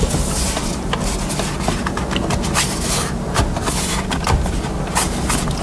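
Scattered light clicks, taps and rustling from hands working loose plastic dash trim around the gauge cluster, with one sharper knock about four and a half seconds in, over a low steady hum.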